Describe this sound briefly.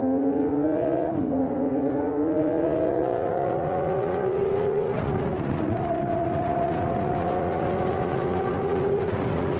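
Kawasaki ZX-25R's 250 cc inline-four engine breathing through a 3 Tech Racing Evolution aftermarket exhaust, heard from the saddle while riding.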